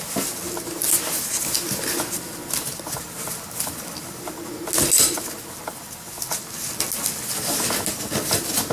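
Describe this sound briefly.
Hands working cord through the slats of a bamboo matchstick roll-up shade: scattered light clicks and rustles of cord and bamboo sticks.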